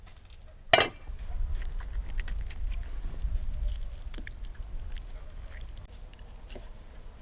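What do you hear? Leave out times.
Knocks, clinks and scrapes of a large metal cooking pot and its lid being handled and filled with food, over a low rumble.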